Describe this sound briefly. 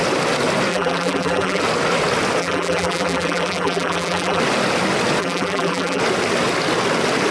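Steady rushing of running water, an even hiss without breaks.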